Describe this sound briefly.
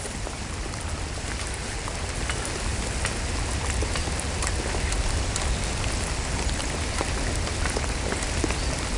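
Heavy rain falling steadily on a pond and pattering on the plastic bag covering the camera.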